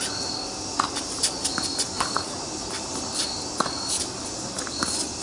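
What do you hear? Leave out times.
Crickets chirping in a steady, evenly pulsed rhythm, over sharp knocks of a tennis ball struck by rackets and bouncing on a hard court during a rally.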